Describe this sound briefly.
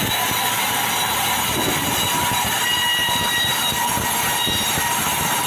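Sawmill band saw ripping a red meranti board lengthwise.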